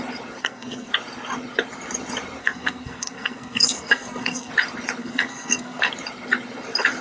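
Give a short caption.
Close-miked wet chewing of soft scallops in sauce.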